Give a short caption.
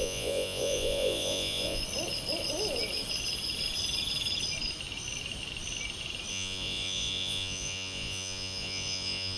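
Night-time animal calls.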